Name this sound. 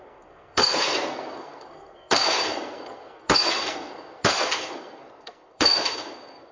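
steel target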